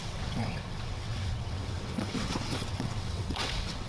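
Two grapplers shifting on a foam mat: a few soft thuds and slaps of hands and feet on the mat in the second half, over a steady low room hum.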